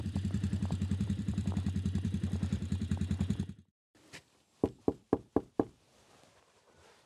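ATV engine idling with a steady, rapid pulse, which cuts off about three seconds in. Shortly after, five quick knocks on a door.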